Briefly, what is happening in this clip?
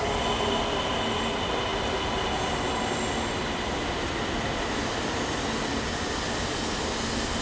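E2-series Shinkansen train pulling into the station, running past at slowing speed with a whine that falls in pitch as it decelerates.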